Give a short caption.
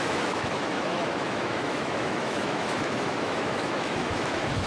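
Steady rush of fast-flowing river rapids, with a few faint voices in the background.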